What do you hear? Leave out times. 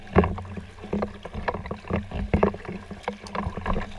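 Sea kayak being paddled: repeated paddle strokes with water splashing, and frequent sharp knocks close to the camera.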